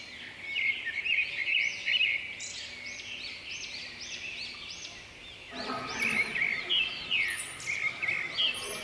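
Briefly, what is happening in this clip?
A dense chorus of many small birds calling at once.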